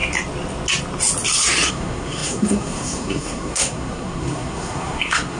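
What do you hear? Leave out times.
A person chewing soft, juicy fruit with wet mouth clicks and smacks, in short irregular bursts.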